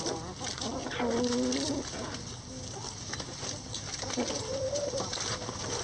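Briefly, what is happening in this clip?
A flock of hens clucking and calling now and then.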